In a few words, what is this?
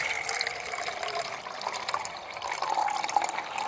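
pouring water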